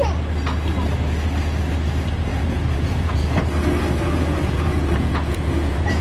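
Trackless tourist road train running steadily along a paved path, a constant low engine hum under tyre and rattle noise, heard from its open-sided carriage.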